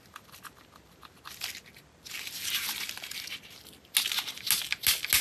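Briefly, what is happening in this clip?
A VIS 100 M1 pistol being handled and field-stripped: a run of sharp metal clicks and snaps at irregular intervals as its controls are worked and the slide is moved, with softer sliding scrapes of the slide on the frame between them.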